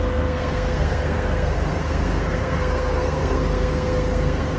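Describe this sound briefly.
Steady low drone of idling heavy diesel equipment, a parked semi tractor and trailer refrigeration units, with a constant steady hum tone over it.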